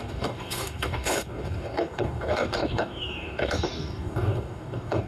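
Irregular light clicks and taps of a hand screwdriver against a license-plate screw and the metal plate and frame, as the screw is worked at by hand.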